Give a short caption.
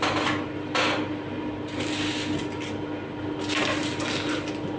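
Hands shaping puff-pastry börek on a wooden board: a few short rustling and tapping handling noises over a steady low hum.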